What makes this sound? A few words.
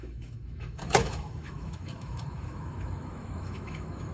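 door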